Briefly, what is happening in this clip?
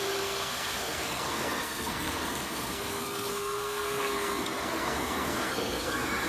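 Vacuum cleaner running steadily, its hose and nozzle sucking loose rust and dirt off the floor of a furnace's blower compartment.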